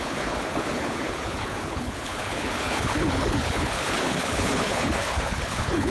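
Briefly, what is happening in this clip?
Sea surf breaking and washing up the beach, with wind gusting on the microphone.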